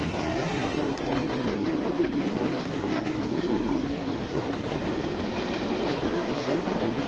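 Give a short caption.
Norfolk Southern freight train rolling past close by.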